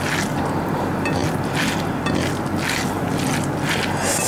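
Fingers kneading and mixing rice with chicken curry gravy on a plate: soft wet squishes with scattered faint clicks, and a short hiss near the end.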